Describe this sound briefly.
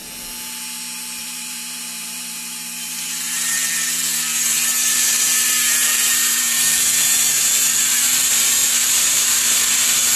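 Rotary tool with a thin cutoff disc spinning.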